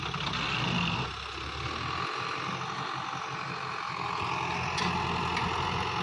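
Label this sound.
tractor engine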